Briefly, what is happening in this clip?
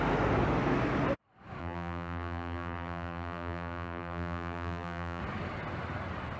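Road traffic noise: motorcycle and truck engines running around a roadside checkpoint, with voices mixed in. It comes in several segments separated by brief drops to silence.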